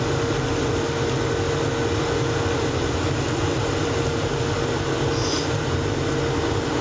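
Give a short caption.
Steady cabin noise of a Boeing 737-700 on approach, heard over the wing: an even roar from its CFM56-7B engines and the airflow, with a steady hum running through it.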